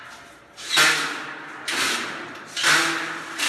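Power drill driving screws into steel studs in four short bursts, each starting sharply and lasting under a second; the last runs on to the end.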